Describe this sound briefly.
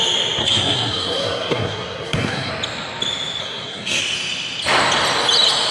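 Indoor basketball game on a hardwood court: sneakers squeaking several times, and the ball bouncing and knocking, all echoing in the gym hall.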